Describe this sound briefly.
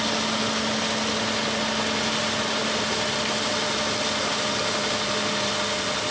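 John Deere tractor engine running steadily, powering the SlurryKat vacuum tanker's pump as the tanker's cannon sprays water, under a steady hiss.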